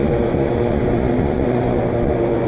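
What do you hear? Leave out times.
A 50cc two-stroke automatic scooter engine running flat out at a steady, high-revving note over a low rushing wind noise. It is near its top speed and has run out of breath, pulling heavily above about 45 km/h.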